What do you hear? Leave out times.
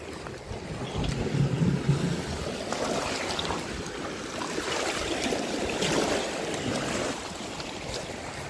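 Seawater sloshing in the shallows of a pebble beach as a plastic bucket is dipped in and filled, with small waves washing over the stones. A few pebbles crunch underfoot.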